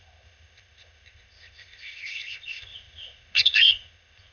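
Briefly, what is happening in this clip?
Sooty-headed bulbul calling.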